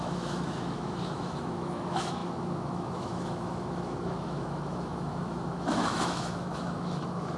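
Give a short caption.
Large car ferry Sunflower's engines running steadily at berth: a low, even hum with several steady tones.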